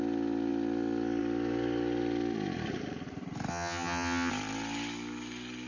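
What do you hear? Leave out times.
Small single-cylinder go-kart engine with an open exhaust pipe, revving hard under load.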